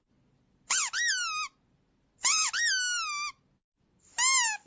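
Puppy whimpering: three short, high-pitched whines, each rising then falling in pitch, about a second apart. These are dog-trigger sounds played back for a dog to react to.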